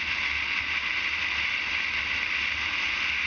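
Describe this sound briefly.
Steady rush of wind over the microphone mixed with tyre noise on asphalt from a moving vehicle, even and unchanging, with a low rumble underneath.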